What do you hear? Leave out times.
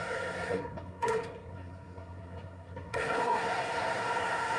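Electric drive motor of a cable boat lift running with a steady whine as it moves the lifting beams.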